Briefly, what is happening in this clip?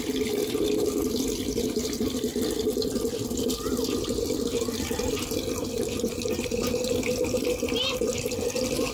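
Steady running water.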